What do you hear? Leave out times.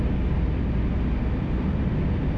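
Electric passenger train on the JR Tokaido Main Line heard from aboard while running: a steady rumble of wheels on rail and running gear.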